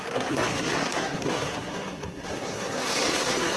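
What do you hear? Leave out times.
Thunderstorm: heavy rain pouring down, with thunder rumbling now and then.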